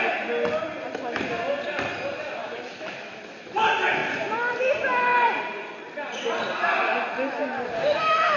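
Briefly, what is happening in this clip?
A basketball is dribbled on a gym floor, with players and spectators shouting and calling out around it in the echoing hall.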